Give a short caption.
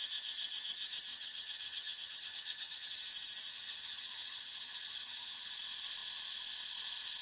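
Cicadas calling in a steady, high-pitched chorus.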